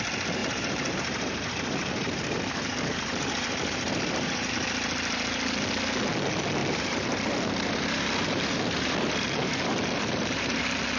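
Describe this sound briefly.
Ural motorcycle's flat-twin engine running loudly and steadily while the bike rides slowly, its note shifting a little now and then.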